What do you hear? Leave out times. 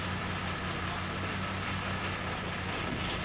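Engine-driven high-pressure fire pump running steadily under load.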